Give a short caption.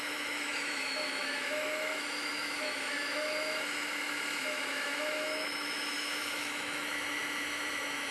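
Electric drive motors of radio-controlled model construction machines running, a steady high whine whose pitch dips and steps slightly as they are throttled.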